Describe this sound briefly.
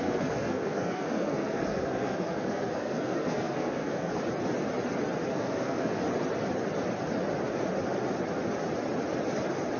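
A steady, unbroken rushing noise of surf and storm wind, even throughout with no distinct gusts, crashes or other events.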